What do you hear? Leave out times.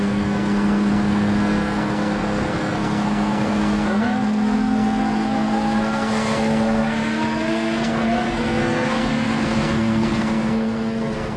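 BMW M6's 5.0-litre V10 engine and exhaust running at a mostly steady note.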